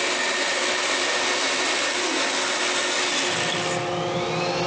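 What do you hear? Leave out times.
Power tool running steadily as it shapes a cork goose-decoy body.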